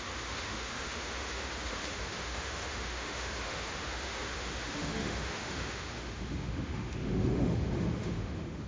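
Steady rain falling, starting just after a cut from the quieter kitchen sounds. A low rumble swells twice, loudest about seven seconds in.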